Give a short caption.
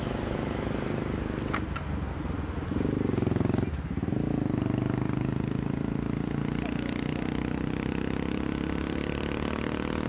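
Road vehicle engines.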